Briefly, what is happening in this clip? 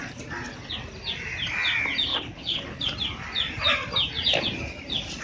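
Fighting rooster pecking rapidly at grain held in a hand and a steel cup, with chickens clucking.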